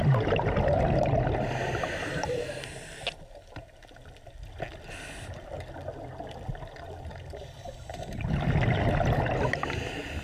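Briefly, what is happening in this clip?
Underwater, a diver breathing through a regulator.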